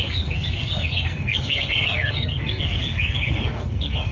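Several caged red-whiskered bulbuls singing at once: a dense, overlapping run of quick chirping phrases, over a steady low rumble.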